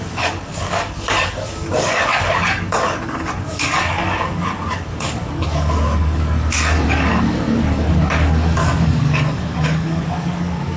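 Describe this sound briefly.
Metal spoon scraping and clinking against a wok while stirring a wet mixture.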